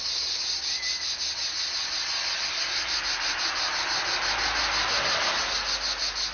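Insects chirring steadily outdoors: a high-pitched, rapid and even pulsing that never stops. A soft rushing noise swells and fades about four and a half seconds in.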